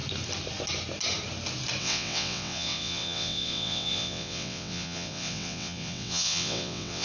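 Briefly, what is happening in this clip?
A duster wiping chalk writing off a board: uneven rubbing strokes with a few sharp ticks.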